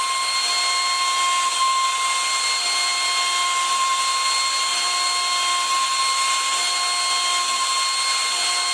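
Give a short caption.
CNC router spindle whining steadily as a 1/4-inch end mill rough-clears a pocket in aspen, over a haze of cutting noise.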